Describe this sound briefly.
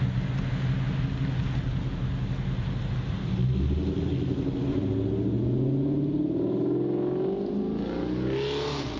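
Chrysler 300 SRT8's 6.1-litre Hemi V8 running through a Solo Performance 3-inch cat-back exhaust, steady at low revs for most of the time.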